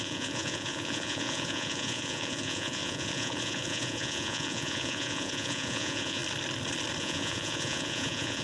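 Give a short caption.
Crown fire burning through lodgepole pines: a steady, loud rushing noise with fine crackling throughout.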